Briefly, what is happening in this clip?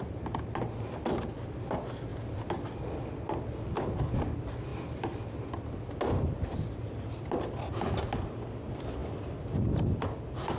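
Plastic retaining clips of a Dodge Dart lower grille clicking and snapping as they are pried loose from the bumper cover with a trim tool, in irregular sharp clicks.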